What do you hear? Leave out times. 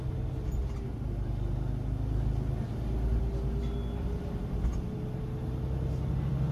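Iveco Crossway LE bus's diesel engine and drivetrain running under way, heard from inside the passenger cabin as a steady low rumble.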